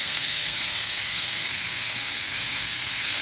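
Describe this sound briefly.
Several whole fish frying in oil in a metal pan, a steady even sizzle.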